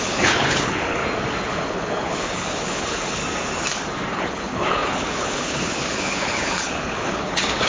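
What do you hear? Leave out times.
Car assembly-plant floor noise: a steady mechanical din with scattered sharp clicks and clanks and brief hisses.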